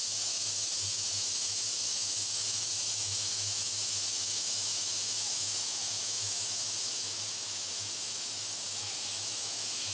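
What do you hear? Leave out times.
Outdoor ambience.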